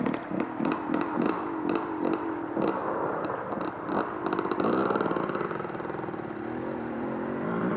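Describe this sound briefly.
Enduro motorcycle engine running at low revs down a steep trail.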